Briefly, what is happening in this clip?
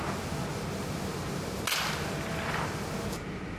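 Baseball bat striking pitched balls.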